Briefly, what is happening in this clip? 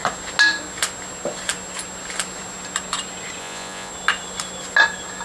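Scissors snipping fresh oat tops inside a glass jar: irregular sharp snips and clicks of the blades against the glass, some ringing briefly.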